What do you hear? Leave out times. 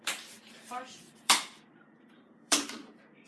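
A series of about five sharp knocks and bangs.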